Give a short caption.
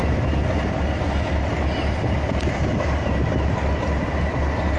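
Class 37 diesel locomotive idling while standing, its English Electric V12 engine giving a steady low pulsing rumble.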